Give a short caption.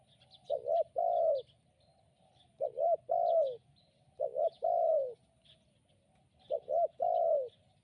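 Spotted dove cooing over and over.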